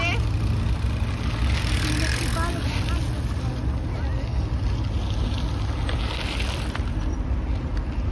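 Mountain bike tyres rolling over a packed dirt-and-gravel trail, the tyre noise swelling twice as riders pass, over a steady low rumble. Voices can be heard in the background.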